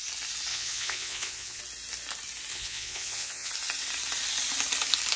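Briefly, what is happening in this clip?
Seasoned, oil-coated chicken breasts sizzling as they sear in a hot pan.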